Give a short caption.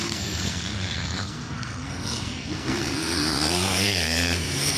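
Motocross bike engines revving hard as riders pass on the track.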